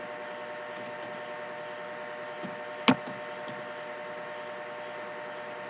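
Steady electrical hiss and hum from the recording setup, with a few faint clicks and one sharp click about three seconds in, from keys being pressed as digits are typed.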